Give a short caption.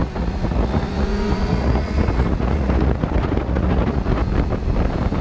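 Car engine driven hard on a circuit.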